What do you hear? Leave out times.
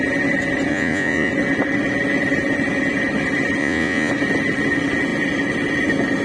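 Boat engine running steadily on a river crossing, with water rushing past the hull.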